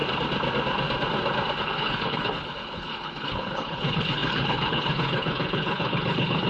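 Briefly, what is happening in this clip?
JENZ HEM 593-R truck-mounted drum chipper running under load, chipping poplar logs fed in by its crane.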